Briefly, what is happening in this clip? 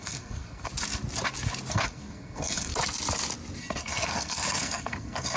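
Shelled walnut kernels being crushed with a hand-held stone in a wide tray: irregular crunching and scraping strokes.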